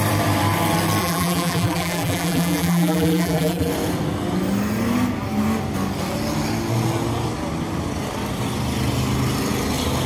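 A field of stock passenger cars racing on a dirt oval, many engines running at once and revving, their pitches rising and falling as the pack goes around.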